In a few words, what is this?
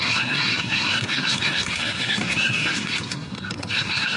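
goose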